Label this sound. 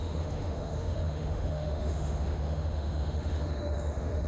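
insects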